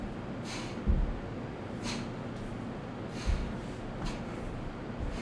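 A man's short, sharp breaths exhaled in rhythm during leg raises, about one every one and a half seconds, some with a soft low thump, over a steady background hiss.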